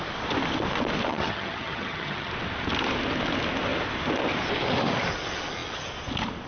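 Downhill mountain bikes riding on dirt trails: knobby tyres rushing and skidding over loose dirt in about five short surges, over a steady hiss of trail noise.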